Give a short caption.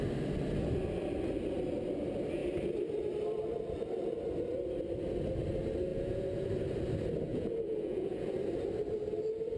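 An electric indoor race kart driven at speed: its motor whine rises and falls in pitch several times as it speeds up on the straights and slows into the corners, over a steady rough rushing noise.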